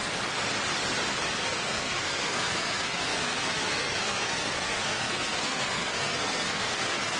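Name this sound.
rain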